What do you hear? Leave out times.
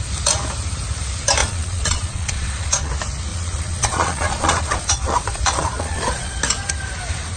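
Hands picking holy basil from potted plants.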